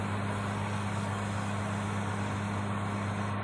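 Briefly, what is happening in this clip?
Electric motor of a belt-driven wood lathe running with a steady hum, while the spinning wooden spindle is sanded by hand, giving a steady rubbing hiss.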